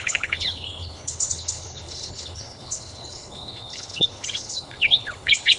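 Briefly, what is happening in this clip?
Small songbirds singing: scattered chirps and several rapid trills of short, evenly spaced notes.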